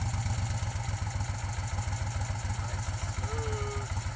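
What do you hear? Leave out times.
Moto Guzzi Eldorado's air-cooled 850 cc V-twin idling steadily with an even, low pulsing beat.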